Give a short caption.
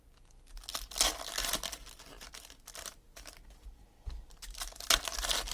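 2016 Panini Donruss Optic football foil card packs being torn open one after another.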